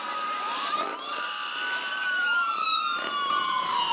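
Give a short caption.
Street traffic noise with engines and voices.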